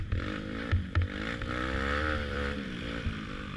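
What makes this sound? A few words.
ATV engine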